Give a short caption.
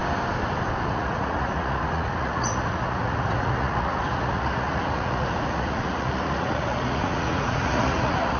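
Steady rush of street traffic noise, even and unbroken, with a few faint ticks.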